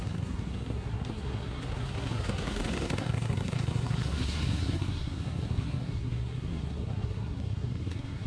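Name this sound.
motorcycle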